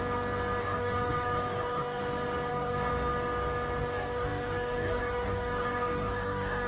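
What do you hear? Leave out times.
Trane air-cooled chiller running, its compressors and condenser fans giving a steady whine of several pitches over a low rumble.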